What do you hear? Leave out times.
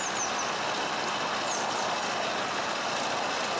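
Narrowboat diesel engine running steadily.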